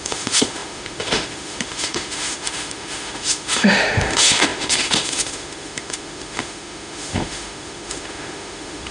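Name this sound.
card pack wrapper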